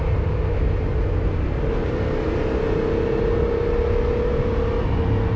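Yamaha MT-07's 689 cc parallel-twin engine running steadily at cruising speed, under a constant haze of wind and road noise.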